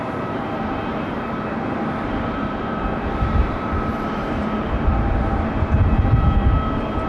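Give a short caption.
Boeing 777-300ER's GE90-115B turbofan engines running steadily at taxi power, a loud roar with a steady high whine.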